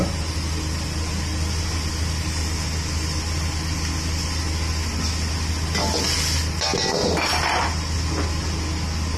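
Metal ladle scraping and clanking against a steel wok while stir-frying pork and carrots, a cluster of strokes a little past the middle, over a steady low hum.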